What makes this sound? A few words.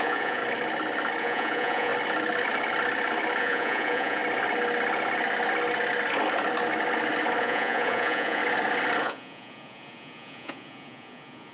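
spiralling tool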